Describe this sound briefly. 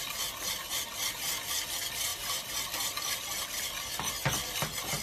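Wire whisk stirring a thick mixture of mashed ube (purple yam) and milk in a stainless steel pan, a rhythmic scraping and swishing.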